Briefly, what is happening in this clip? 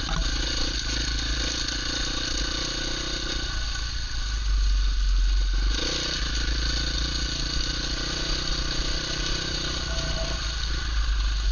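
KTM EXC-F 450's single-cylinder four-stroke engine running as the bike is ridden off-road, the throttle easing off and picking up again several times, over a heavy low rumble of wind on the microphone and rattling of the bike over rough ground.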